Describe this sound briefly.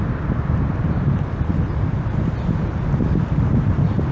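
Street traffic heard from a moving bicycle: steady wind on the microphone and road rumble.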